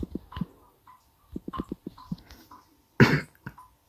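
Quick taps of typing on a phone's touchscreen keyboard, in two short runs, then a single cough a little after three seconds in, the loudest sound here.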